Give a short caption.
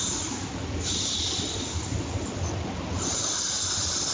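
A man breathing slowly and deeply close to the microphone.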